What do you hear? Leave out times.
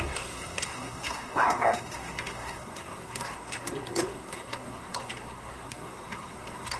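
Scattered light clicks and taps from hand tools and metal engine parts being handled while the timing-cover bolts are worked loose, at irregular intervals.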